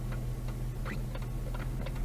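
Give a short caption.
Car cabin sound while waiting in traffic.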